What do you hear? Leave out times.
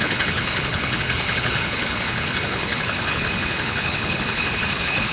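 5-inch gauge live-steam model of a NSW 38 class Pacific locomotive standing still, giving off a steady hiss of steam with a faint high whistle-like tone and a fine, fast flutter.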